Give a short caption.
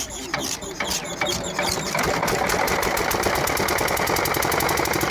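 8 HP single-cylinder diesel water-pump engine starting.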